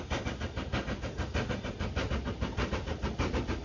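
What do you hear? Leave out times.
BR Standard Class 5 4-6-0 steam locomotive chuffing steadily as it approaches with a train of coaches.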